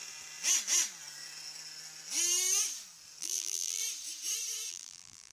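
Small nitro engine of an RC monster truck idling with a steady buzz, blipped twice about a second in. Then it revs up as the truck drives off, its pitch rising and wavering with the throttle before fading as the truck gets farther away.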